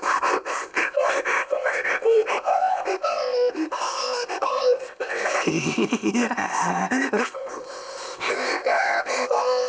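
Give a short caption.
A man wailing and sobbing in loud, exaggerated crying: long, high, wavering cries broken by gasping breaths.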